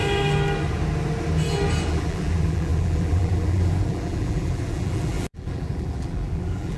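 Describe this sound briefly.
Road noise and engine rumble heard from inside a moving car.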